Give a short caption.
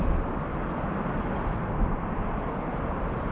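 Outdoor background noise: a steady low rumble that wavers unevenly, with no single distinct event standing out.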